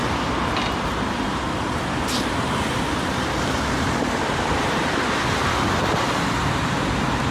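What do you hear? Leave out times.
Steady road traffic noise from a busy multi-lane road.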